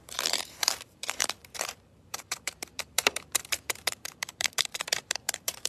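Plastic cutlery stabbing and scraping into dirt: a longer scrape at first, then quick short strikes, about five or six a second, from about two seconds in.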